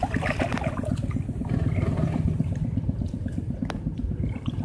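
Steady low rumble with fast even pulsing, with a few light splashes of water as a hand scoop net is worked through a shallow pond.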